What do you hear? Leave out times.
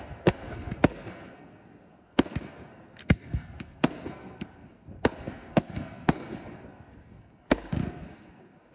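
Fireworks display.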